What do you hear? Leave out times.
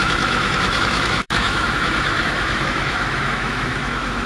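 A small boat's outboard motor running steadily.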